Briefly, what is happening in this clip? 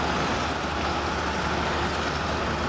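Passenger train coaches rolling past close by: a steady loud rumble of steel wheels on the rails with some clickety-clack.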